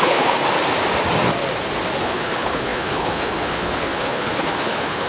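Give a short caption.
Muddy river in flood, rushing and churning in a steady roar of water.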